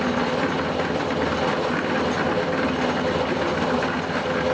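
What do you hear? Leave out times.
Portable drum concrete mixer with a small engine, running steadily and churning its load: a loud, constant noisy hum.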